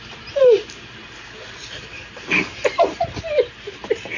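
Children's short whimpering cries and squeals during play-wrestling: one loud falling cry just before half a second in, then a run of short cries about halfway through.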